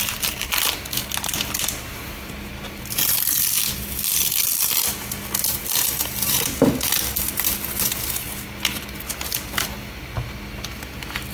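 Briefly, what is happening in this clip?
Masking tape being peeled off the edges of a sheet of watercolour paper, in a series of short, irregular ripping tears.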